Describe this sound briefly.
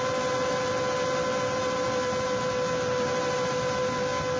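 A drone's electric motors and propellers whining steadily in flight, heard loud and close from its onboard camera.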